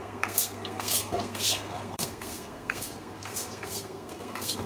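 Trigger spray bottle of fabric sanitiser misting a mattress in repeated short hissing squirts, about two a second, over a low steady hum.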